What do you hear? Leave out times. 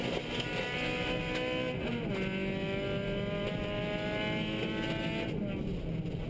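Suzuki Swift rally car's engine heard from inside the cabin, revving up through the gears: the pitch climbs, drops back at each gear change, and climbs again several times.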